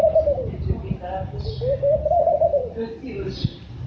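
Laughing dove cooing: two long coos that rise and fall in pitch, one at the start and one about two seconds in, over a low rumble.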